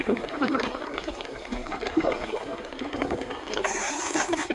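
Stomach gurgling and churning digestion sounds: a dense run of irregular gurgles and bubbling squelches with quick pitch slides, growing brighter and busier about three and a half seconds in.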